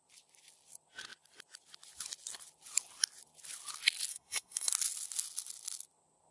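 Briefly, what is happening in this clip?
Glossy purple glitter slime being squeezed by hand and pressed into a plastic jar with a finger, giving quick wet crackles and pops.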